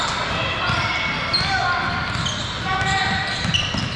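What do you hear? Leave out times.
Basketballs bouncing on a hardwood gym floor amid many overlapping, indistinct voices of players and spectators, throughout a large indoor gymnasium.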